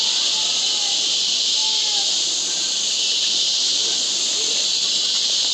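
Rainforest insects keeping up a steady high-pitched chorus, with a few faint short bird chirps now and then.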